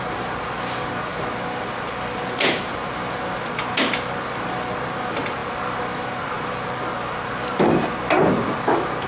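A few sharp knocks over a steady background hum: two single knocks, then a quick cluster of louder bangs near the end.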